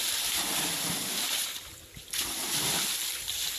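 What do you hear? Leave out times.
Water splashing and sloshing in a concrete trough as an Asian elephant moves and wallows in it, with water spilling over the trough's edge.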